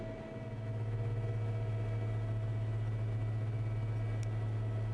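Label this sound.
sprayer engine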